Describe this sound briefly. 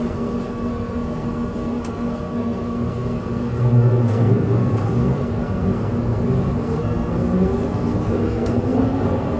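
Duewag B80D light rail car running, heard from on board.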